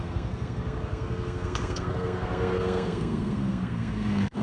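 Motorcycle engine running under way, its pitch holding and then falling steadily about two and a half seconds in as the bike slows down. There is a brief break in the sound near the end.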